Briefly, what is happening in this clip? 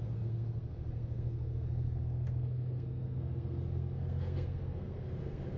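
KiHa 187 series diesel railcar running along the line, heard from inside the front car: a steady low engine drone that shifts in pitch a few times, with a few faint clicks from the wheels on the track.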